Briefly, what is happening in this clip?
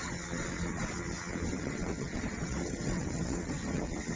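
Fire hose spraying water onto a burning speedboat: a steady rushing hiss.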